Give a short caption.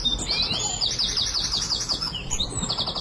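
Songbirds singing: runs of clear repeated notes and fast high trills, with brief lulls.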